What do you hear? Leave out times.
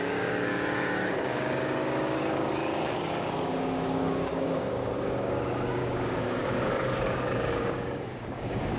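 American V8 engines heard from inside the cabin of a 1970 Chevrolet Nova, with a 1971 Chevelle running alongside.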